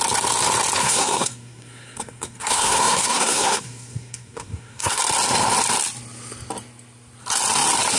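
Cordless impact driver used as a drill, running in four short bursts as a drill bit bores out the centre pins holding a plastic terminal block.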